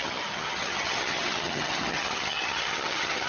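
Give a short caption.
Heavy diesel trucks driving past close by on a highway: engine drone with tyre and road noise. The sound changes suddenly several times as separate passes are cut together.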